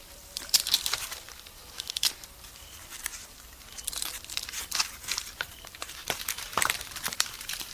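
Hedgehog rummaging in a heap of dry scraps, making irregular clusters of crackling and crunching.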